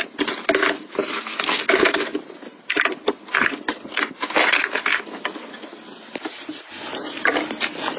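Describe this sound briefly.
Plastic and foil packets rustling and crinkling as they are handled and stood in shelf cubbies, with many light taps and clicks against the shelves.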